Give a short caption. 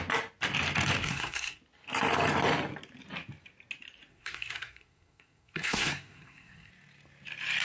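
Beyblade spinning tops clattering and clicking against each other and a plastic tray as they are gathered up by hand.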